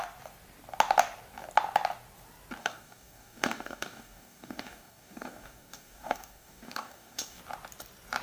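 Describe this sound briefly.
Dry white slate pencil being bitten and chewed close to the microphone.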